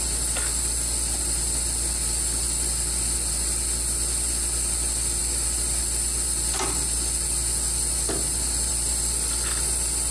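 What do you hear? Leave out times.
Pneumatic rivet puller setting pulled rivets along the aluminium flap's leading edge: a few sharp snaps at irregular intervals.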